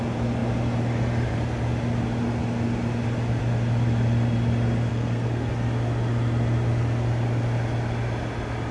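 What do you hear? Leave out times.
Piper Seneca III's twin engines and propellers droning steadily in flight, heard from inside the cabin.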